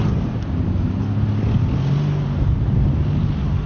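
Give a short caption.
Mercedes-AMG G63 6x6's twin-turbo V8 running under load as the six-wheeled truck drives through loose sand, its engine note shifting up and down with the throttle.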